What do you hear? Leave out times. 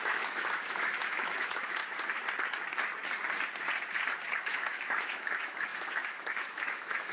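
Audience applauding.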